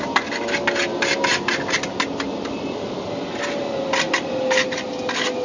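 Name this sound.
shovel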